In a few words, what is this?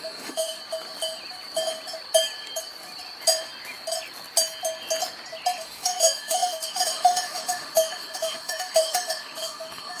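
cowbell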